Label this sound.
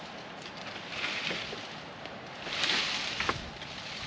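wind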